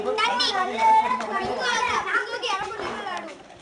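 A group of children shouting and chattering excitedly, several voices at once, dying down near the end.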